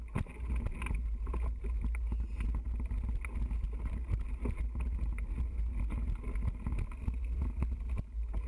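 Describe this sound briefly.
Mountain bike riding over a dirt singletrack: a steady low rumble of tyre and wind noise with frequent small rattles and knocks as the bike runs over bumps.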